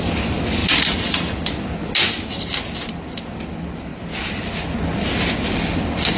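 A few sharp clicks and knocks of objects being handled, the loudest about two seconds in and a quick pair near the end, over a low steady hum.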